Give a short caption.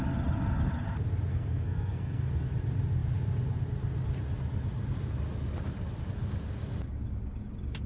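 Toyota FJ40 Land Cruiser's 2F inline-six petrol engine idling steadily.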